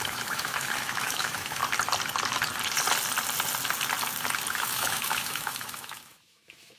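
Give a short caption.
Flour-coated chicken wings deep-frying in hot oil.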